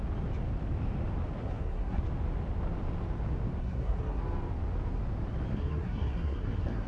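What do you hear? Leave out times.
Steady wind rushing over the microphone of a camera carried by a paraglider in flight: a loud, low, even buffeting from the airflow.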